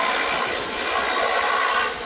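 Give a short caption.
4-axis CNC router's spindle and milling bit cutting EPS foam.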